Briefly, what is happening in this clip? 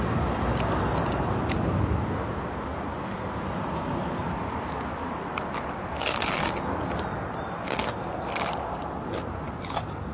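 Crunching bites into the crispy skin of a pork knuckle, with chewing in between.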